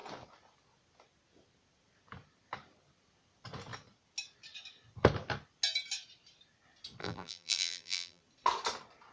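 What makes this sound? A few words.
dishwasher dishes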